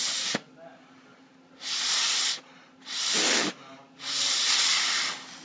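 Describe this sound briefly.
Four puffs of breath blown hard through a drinking straw, each a loud hiss, aimed at the pulley wheels of a Shimano Dura-Ace 9070 rear derailleur to spin them and test how freely the stock pulleys turn. The first puff is the longest and the third the shortest.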